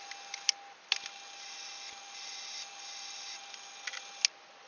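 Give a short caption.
Small metal lathe running with a steady whine while its tool cuts aluminium in stop-and-start passes, with scattered sharp clicks.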